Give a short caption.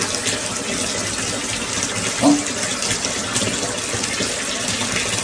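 Water running steadily from a tap into a sink or tub.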